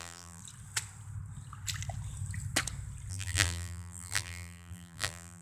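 Footsteps in wet quicksand: seven sharp, wet slaps, a little more than one a second, as sneakers press into and pull out of the waterlogged sand.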